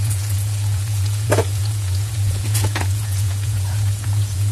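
Diced potatoes and onions sizzling in hot oil in a pan, a steady hiss over a low hum, with a few light knocks about one and a half seconds in and around three seconds in.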